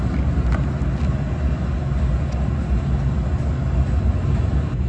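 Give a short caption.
Water from a garden hose running and splashing steadily while bamboo shoots are washed and scrubbed.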